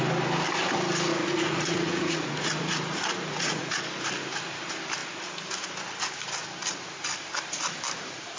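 Light, irregular clicks and taps, two or three a second, from fingers working in a plastic seedling tray, dropping kale seeds into the soil-filled cells and pressing them in. A low hum fades out in the first two or three seconds.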